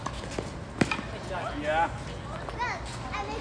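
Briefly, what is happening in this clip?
Tennis ball hit back and forth with rackets in a doubles rally, starting with a serve.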